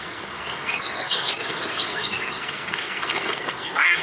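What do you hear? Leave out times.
Live decoy hen mallard quacking: single loud quacks now and then.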